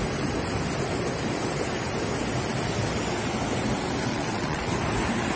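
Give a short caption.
Rocky mountain stream rushing over boulders: a steady, even rush of water with no break.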